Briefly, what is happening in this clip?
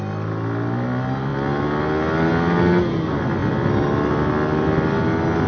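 Yamaha R15 motorcycle's single-cylinder engine accelerating hard through the gears.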